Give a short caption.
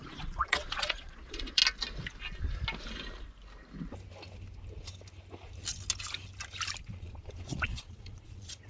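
Shallow rock-pool water sloshing, trickling and dripping as a hand and a lobster hook probe a hole under the rocks, with scattered small splashes and clicks.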